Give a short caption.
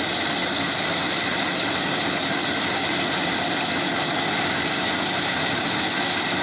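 Kubota combine harvester running steadily while harvesting rice, a continuous, even engine and machinery drone with no change in speed.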